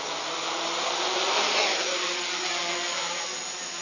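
Small quadcopter's four electric motors and propellers running, with their pitch rising and wavering about halfway through as the throttle is raised and the quad lifts off the grass. A thin steady high whine runs underneath.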